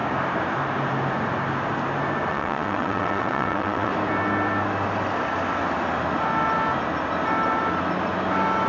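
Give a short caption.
French two-tone emergency siren, the 'pin-pon', switching steadily back and forth between a high and a low note. It is heard over the steady rush of motorway traffic.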